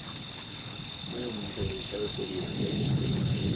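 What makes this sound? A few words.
thunder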